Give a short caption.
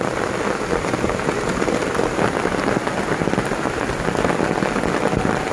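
Heavy rain falling steadily, a dense patter of drops on the ground, leaves and pond water, with a few low thumps along the way.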